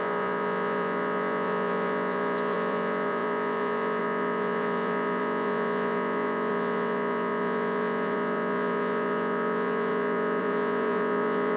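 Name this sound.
espresso machine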